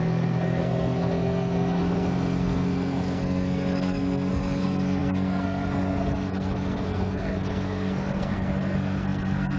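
50 hp outboard motor on a 13-foot aluminium boat running steadily at high speed, a continuous engine drone.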